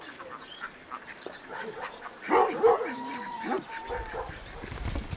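Animal calls, loudest a little under two and a half seconds in and followed by a briefly held high tone.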